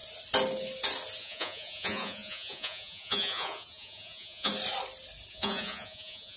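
A spatula scrapes and knocks around a kadhai in about a dozen irregular strokes. Underneath, vegetables and torn roti pieces fry in hot oil with a steady sizzle.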